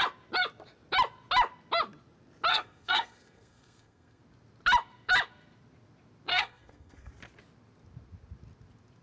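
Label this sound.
dog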